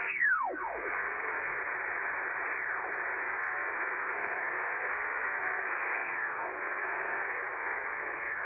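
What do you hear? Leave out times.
Shortwave amateur-radio receiver hiss, thin and steady, with several whistling tones sliding down in pitch as the receiver is tuned across signals.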